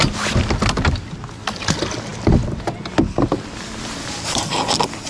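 Irregular thumps and clatters of footsteps and gear being handled on a bass boat's carpeted deck, with no motor running.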